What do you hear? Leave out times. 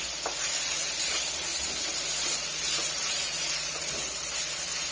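Marinated chicken pieces sizzling in hot oil with onions in a non-stick kadai, stirred with a spatula that scrapes and taps the pan.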